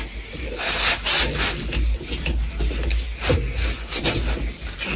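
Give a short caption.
The blunt awl of a Mikov Stovka 100-NH-7A pocket knife is twisted by hand into a block of soft wood. It makes faint scraping and rubbing with scattered clicks, and the blunt point bores slowly.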